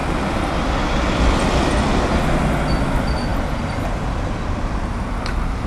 Av. Panorama, Valle del Campestre, León, Gto., Mexico - Bulevar Campestre, en el Parque de Panorama durante el primer día de la fase 3 de COVID-19.
Campestre boulevard in Panorama Park during the first day of phase 3 of COVID-19.
(I stopped to record while going for some medicine.)
I made this recording on April 21st, 2020, at 2:55 p.m.
I used a Tascam DR-05X with its built-in microphones and a Tascam WS-11 windshield.
Original Recording:
Type: Stereo
Esta grabación la hice el 21 de abril 2020 a las 14:55 horas.